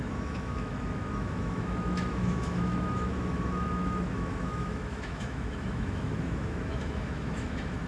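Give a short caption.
Construction site: heavy diesel machinery runs with a steady low drone, and a reversing alarm beeps in runs that stop and start. A few sharp knocks stand out now and then.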